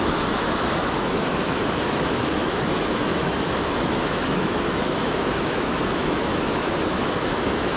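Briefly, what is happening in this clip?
Water pouring over a low weir on a small river, a small waterfall, giving a steady, unbroken rush.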